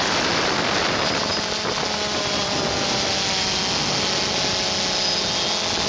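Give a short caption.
DJI Phantom 2 quadcopter's motors and propellers running steadily as it hovers, heard from on board as a loud whine of several steady tones over a strong high hiss.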